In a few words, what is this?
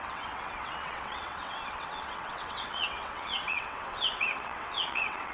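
bird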